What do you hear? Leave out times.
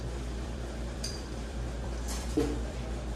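A few light clinks and knocks of glassware, metal curry bowls and cutlery on a table.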